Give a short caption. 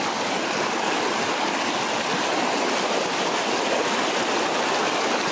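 Fast river current rushing, a loud, steady noise of strongly flowing water.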